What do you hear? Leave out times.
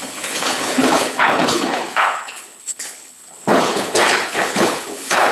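Hand truck loaded with a heavy boxed generator, about 238 pounds, rolling over a concrete driveway: wheels rumbling and clattering, with irregular knocks and surges.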